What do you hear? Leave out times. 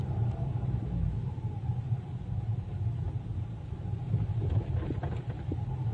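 Car engine and road rumble heard from inside the cabin while driving.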